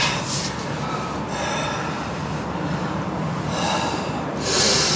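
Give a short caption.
A person breathing heavily.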